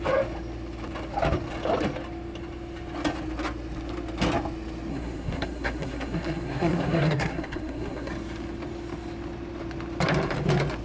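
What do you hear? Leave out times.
JCB backhoe loader's diesel engine running steadily while the steel bucket digs and scrapes around a large boulder, with repeated clanks and scraping of metal on rock and soil.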